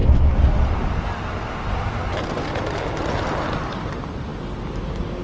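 Low engine and road rumble inside a moving bus, which drops away about a second in to a quieter, even city traffic noise.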